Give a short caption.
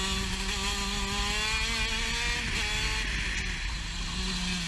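Racing kart engine heard onboard during a lap: high revs held down the straights, the pitch falling as the kart slows for corners and climbing again on the throttle.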